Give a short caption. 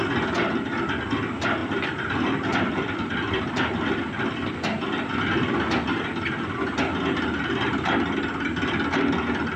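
Buffet plate sheet making machine running: a steady mechanical clatter of its belt and pulley drive and rollers.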